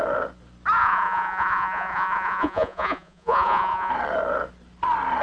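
A person giving about four drawn-out playful roars in a row, each sliding down in pitch.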